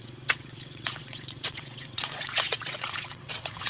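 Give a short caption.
A long-handled digging tool chopping into wet mud at a waterlogged ditch bank.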